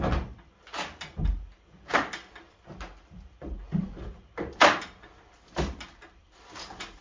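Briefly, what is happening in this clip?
An old timber stud wall with wooden lath being pulled apart by hand: many irregular cracks, knocks and clatters of wood breaking and dropping.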